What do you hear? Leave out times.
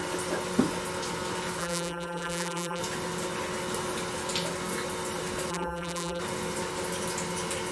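Sharp metal clinks and knocks from the crucible and its pouring shank while molten aluminum bronze is poured into a green sand mould.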